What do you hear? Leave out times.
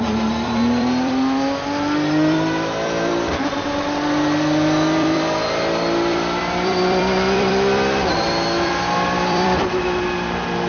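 Porsche race car's flat-six engine at full throttle, heard inside the cabin on a hot lap.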